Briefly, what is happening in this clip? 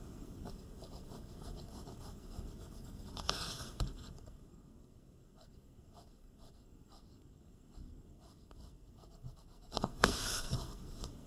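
Coloured pencil scratching across paper in quick back-and-forth shading strokes.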